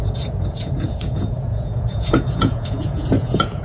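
Paintbrush tapping and scraping against the wells of a ceramic paint palette while mixing watercolour, a few light clicks over a faint low hum.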